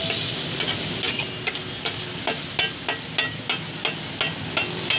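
Metal spatula striking and scraping a hot flat iron tawa as liver is chopped and stirred on it: sharp clacks about three a second, louder from about halfway, over a steady sizzle of frying.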